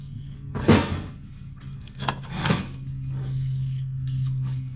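Short scraping knocks of parts or tools being handled, the loudest about a second in and two more a little past two seconds, over a steady low hum.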